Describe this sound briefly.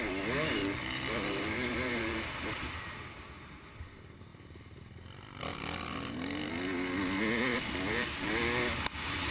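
Motocross bike engine heard from on board, revving hard up and down as the rider works the throttle.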